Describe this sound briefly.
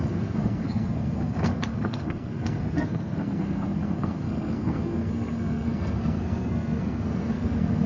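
A 2011 Caterpillar 319D L hydraulic excavator's diesel engine runs steadily while the machine swings its upper structure and moves on its tracks.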